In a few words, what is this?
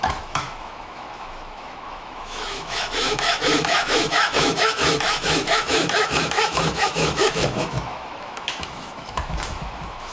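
hand saw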